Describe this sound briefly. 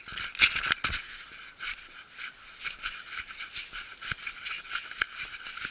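Dry, dead grass crunching and scraping against a GoPro worn by a cat as it pushes through the grass.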